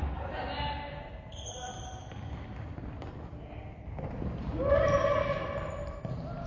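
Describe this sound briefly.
Indoor futsal play in a large gymnasium.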